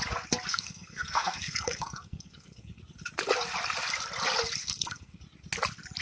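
Water sloshing, dripping and splashing in a large metal pot as hands grope through it to grab small live fish. Near the end, a sharp splash as a fish is tossed into the pond.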